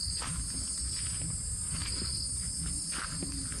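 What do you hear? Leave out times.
Forest insects shrilling in a steady high drone.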